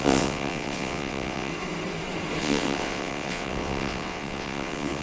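Passenger train running along the track, heard from its rear: a steady rumble of wheels and wind with a low steady hum, and a few faint knocks from the wheels, the last two about two and a half seconds apart.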